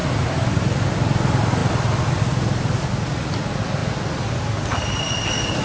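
Steady low motor rumble under an even background hiss, with a high steady whistle-like tone starting about five seconds in.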